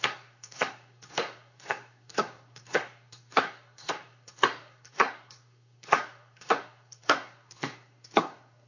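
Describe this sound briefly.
Kitchen knife chopping celery on a cutting board.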